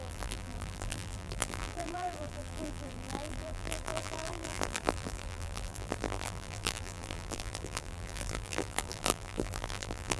Lithuania, Utena, rain on garbage bags
close-up recording of raindrops on plastic garbage bags
25 November, ~19:00